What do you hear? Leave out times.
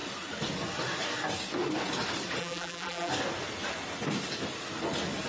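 Automatic tray former, a box-folding machine, running as it folds cardboard fruit boxes.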